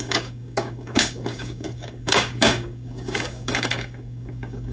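Scattered sharp plastic clicks and taps from a printer's paper pickup roller assembly being unclipped and pulled free by hand. Two clicks close together about halfway through are the loudest.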